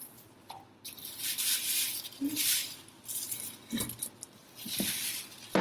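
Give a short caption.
Plastic bag strips crinkling and rustling in bursts while a braided plastic coil is handled and glued, with scattered light clicks and taps.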